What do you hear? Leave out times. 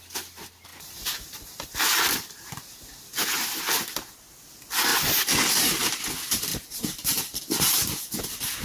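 Rustling and crackling of dry leaves and forest undergrowth, from footsteps and hands handling plants.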